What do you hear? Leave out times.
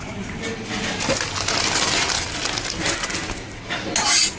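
Metal ladle scraping and clanking against an iron kadai and a steel bowl as cooked chana dal is emptied out.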